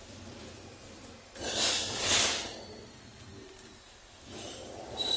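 Bus engine heard from the upper deck, its blown exhaust puffing and rasping over a low rumble, swelling louder twice.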